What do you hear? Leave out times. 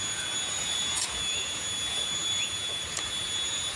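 A steady high-pitched whine.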